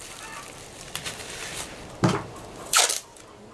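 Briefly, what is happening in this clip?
Masking tape ripped off the roll in several short, sharp tears and plastic bags crinkling as they are taped down. Chickens squawking faintly in the background with short pitched calls.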